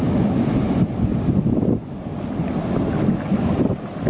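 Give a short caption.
Ocean surf breaking and washing up the sand in a continuous rush, with wind buffeting the microphone.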